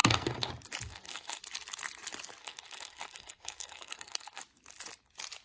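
Thin clear plastic bag crinkling as hands work it open around the metal miniatures inside; the crackle dies away about five seconds in.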